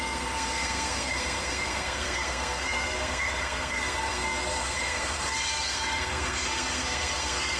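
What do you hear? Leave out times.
GE C39-8 diesel-electric locomotive approaching, its 16-cylinder diesel's low drone growing steadily louder.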